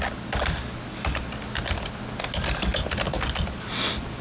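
Typing on a computer keyboard: a string of irregular key clicks with short pauses between them.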